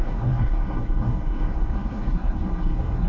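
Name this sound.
train horn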